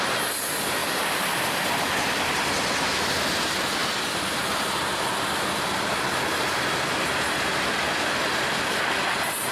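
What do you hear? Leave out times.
Freight train of tank cars, covered hoppers and boxcars rolling past close by: a steady, loud rush of steel wheels on rail.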